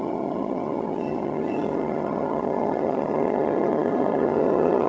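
A Gauge One (1:29 scale) model diesel locomotive running along garden-railway track with a steady rumble that grows louder as it approaches.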